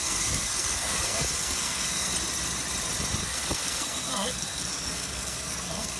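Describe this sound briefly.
1985 Oldsmobile Delta 88's 307 V8 running at a steady high idle on the choke after a cold start.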